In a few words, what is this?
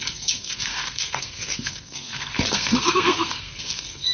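goat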